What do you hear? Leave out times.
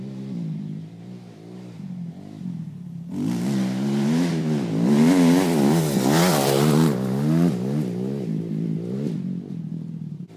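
2007 Kawasaki KX250F's four-stroke single-cylinder engine revving up and down through the gears as the dirt bike is ridden hard.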